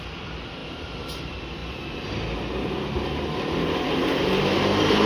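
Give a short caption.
Toyohashi city streetcar no. 3502 passing close by.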